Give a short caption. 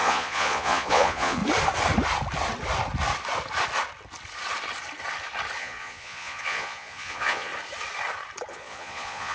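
Muddy water sloshing and splashing as a round sieve is swirled and shaken in shallow water to wash gravel, with stones rattling on the sieve's perforated metal bottom. The sound comes in swelling waves with a couple of sharper knocks.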